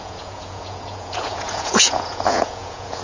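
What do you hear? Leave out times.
Baitcasting reel being handled.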